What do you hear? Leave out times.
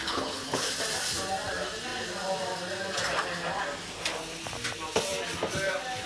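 Gambas, just flambéed with ouzo, sizzling in a hot frying pan, with a few sharp clicks of a utensil against the pan.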